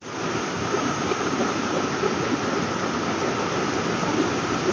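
Steady rushing noise of a fast stream flowing over rocks, with one very short dropout near the start.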